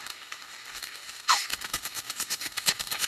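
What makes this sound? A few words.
animal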